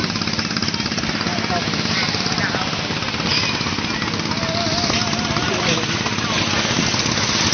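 A steady, low engine drone, with people talking in the background.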